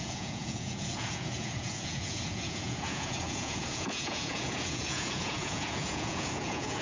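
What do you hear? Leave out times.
Px29 narrow-gauge steam locomotive working under steam with rhythmic exhaust beats, growing louder as it approaches and passes close by. Its carriages follow, wheels clattering over the rail joints.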